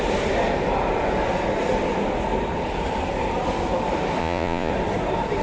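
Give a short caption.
Steady mechanical noise, even in level and strongest in the low and middle range, with faint voices and occasional faint clicks over it.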